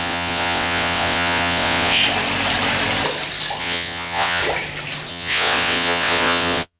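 Liquid splashing and pouring as whey and fresh curd run from a stainless-steel cheese vat and are scooped with a plastic jug, with a light clink about two seconds in. The sound cuts off abruptly near the end.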